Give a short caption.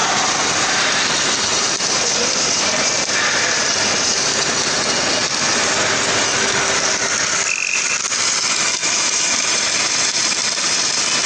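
Automatic longitudinal seam welder's arc burning continuously as the torch travels along the seam, a steady loud hiss that does not let up.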